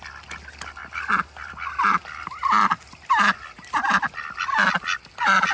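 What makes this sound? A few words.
duck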